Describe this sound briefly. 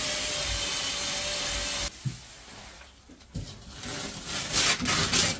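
Handheld power tool given a short burst.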